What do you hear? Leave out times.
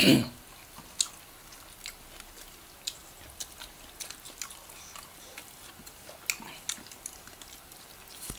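People eating chicken adobo with their hands: soft chewing and mouth sounds, with scattered clicks and clinks of dishes now and then.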